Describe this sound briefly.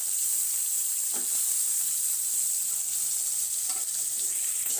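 Climbing perch (koi fish) frying in hot mustard oil in an aluminium kadhai: a loud, steady sizzle.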